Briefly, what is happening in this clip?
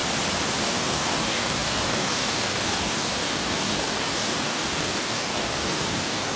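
Cascading waterfall.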